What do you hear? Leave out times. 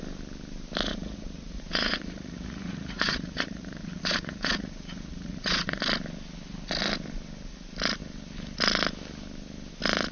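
Domestic cat purring steadily close up.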